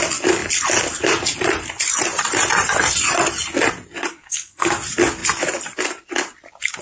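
Hard clear ice crunched between the teeth close to the microphone: a quick run of sharp crunches, about two or three a second, broken by short pauses about four and a half seconds in and again shortly before the end.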